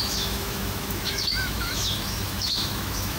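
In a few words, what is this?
bird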